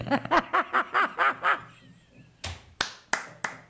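A woman laughing in a quick run of 'ha' pulses for about two seconds, then clapping her hands in slow, even claps, about three a second, from just past halfway.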